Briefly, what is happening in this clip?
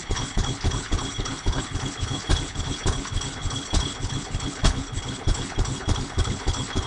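A vintage stationary engine runs with a fast, even beat, driving a Fortuna power hacksaw through a long flat belt while the saw works back and forth.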